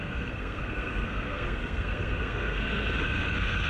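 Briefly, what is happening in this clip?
Steady rush of airflow over the camera microphone of a paraglider in flight.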